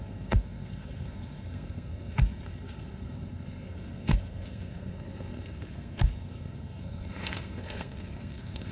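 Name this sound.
pounding stake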